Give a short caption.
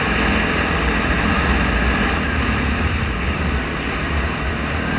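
ATV engine running steadily while riding along a gravel road, with low rumbling wind and road noise on the camera mic.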